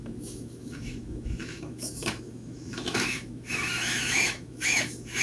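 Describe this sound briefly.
Axial SCX24 Deadbolt 1/24-scale RC crawler's motor and drivetrain whirring in about a dozen short throttle bursts as it climbs over a concrete block.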